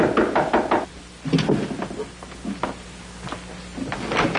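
Clusters of sharp wooden knocks and clatters, one quick run of several strikes near the start and another near the end. They are knocking at a room door mixed with the rattle of things being put back into a wooden dresser.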